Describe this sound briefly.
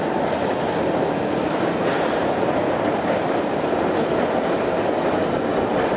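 London Underground Northern line 1995 Stock train running into a tube platform and slowing to a stop: a loud, steady rumble of wheels on rail, with several brief high-pitched wheel squeals.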